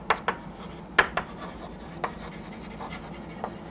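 Chalk writing on a chalkboard: a faint scatter of short taps and scratchy strokes at uneven intervals as letters are written.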